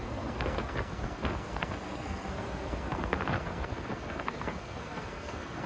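Wind buffeting the microphone and road noise while riding a scooter through traffic, a steady rush with a few brief knocks.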